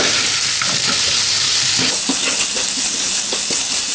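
Chopped onions and spice masala sizzling in oil in a nonstick pan on low-medium heat, with a spatula stirring and scraping through them in small scattered clicks over a steady sizzle.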